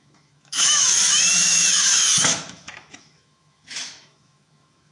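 Cordless drill driving a screw through an angled pocket hole into a melamine panel: the motor whines for about two seconds, its pitch dipping and rising under load, and stops with a sharp click as the screw seats. A brief faint rustle follows about four seconds in.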